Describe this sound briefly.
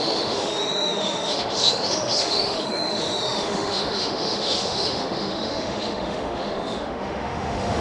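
A chorus of small birds calling: many short, sweeping high chirps, tumbling over one another, over a steady hum of distant traffic.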